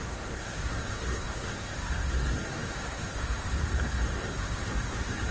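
Steady hiss of room tone and recording noise, with a few faint low rumbles.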